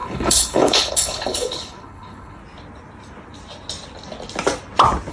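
A few sharp knocks and clattering bumps: a cluster about half a second in, then two more near four and a half seconds in.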